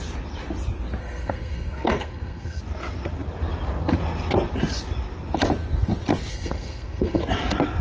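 Wooden pallet boards being levered off the stringers with a homemade long-handled pallet breaker. There are irregular sharp cracks and knocks of wood and metal as the boards and nails give way.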